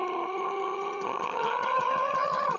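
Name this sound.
human voice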